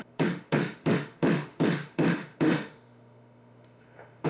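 Hammer striking a metal punch to drive the retaining peg (mekugi) out of a katana's handle, steady sharp taps about three a second. The tapping stops for about a second and a half, then starts again near the end.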